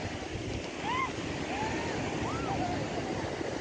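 Steady wash of sea surf and wind on the microphone. Between about one and three seconds in come a few short, high, rising-and-falling calls.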